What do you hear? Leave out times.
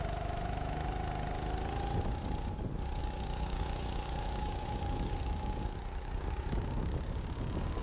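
Indoor rental go-kart's engine heard from the driver's seat through a lap.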